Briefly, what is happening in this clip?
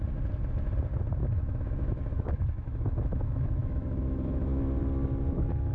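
Vespa PX80 scooter with a DR136 Krüger cylinder kit on the move, its two-stroke single-cylinder engine running and its pitch slowly rising and falling with the throttle, under heavy wind buffeting on the microphone.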